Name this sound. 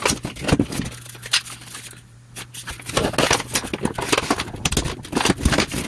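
drill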